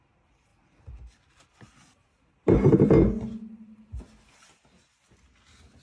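Objects being set down on a craft table: two or three sharp knocks about two and a half seconds in, with a short low ringing after them, and lighter thuds and paper rustles around them.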